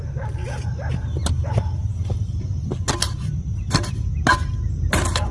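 Irregular sharp chopping strikes of a hand tool clearing ground, about eight blows coming faster in the second half.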